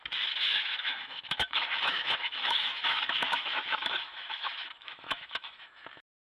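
Handling noise on a Browning Spec Ops Edge trail camera: hands scraping and rubbing on the housing over its built-in microphone, with many sharp clicks and knocks. The sound cuts off suddenly near the end as the recording stops.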